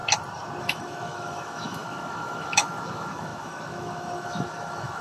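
A few sharp metallic clicks and a softer knock as a pump-action shotgun is handled and wiped down with a rag, over a steady mechanical hum.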